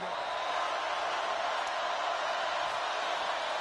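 Steady stadium crowd noise from a large football crowd, an even wash of voices at a constant level.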